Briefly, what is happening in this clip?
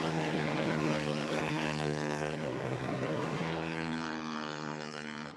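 Racing underbone motorcycle engines revving hard, their pitch rising and falling over and over as the bikes accelerate, shift and pass, with several bikes heard at once.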